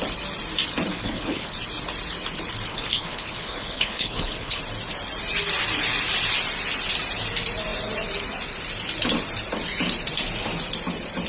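Onion and potato pakoras deep-frying in hot oil: a steady sizzle with scattered crackles as the batter goes in.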